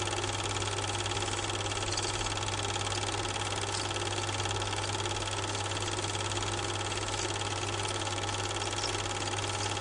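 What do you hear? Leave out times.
Steady mechanical hum like a motor running, with a strong low drone and several steady higher tones that stay unchanged throughout.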